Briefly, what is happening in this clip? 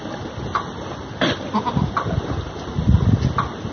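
Kiko goats bleating softly.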